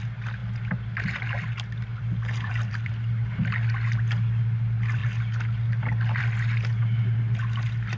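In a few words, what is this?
kayak paddle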